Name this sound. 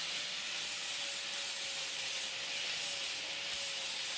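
angle grinder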